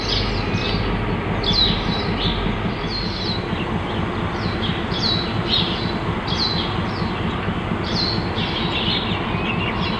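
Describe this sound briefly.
Two KiwiRail DC-class diesel-electric locomotives idling with a steady low drone.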